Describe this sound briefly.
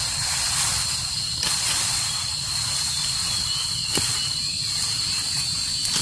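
Outdoor ambience of insects droning steadily at one high pitch over a hiss, with four light knocks scattered through.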